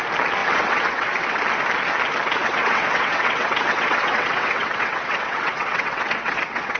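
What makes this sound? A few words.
applause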